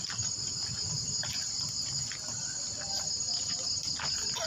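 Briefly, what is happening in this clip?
Night insects, crickets, trilling steadily at two high pitches. Scattered sharp clicks and knocks come over them.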